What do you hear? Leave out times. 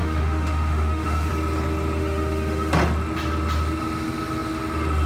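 Kobelco SK60-2 mini excavator's diesel engine running under hydraulic load as the arm and bucket work, its low drone swelling and easing.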